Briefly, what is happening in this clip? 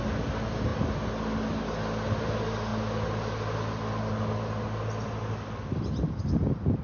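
Engines of motor cruisers running as they pass along the river.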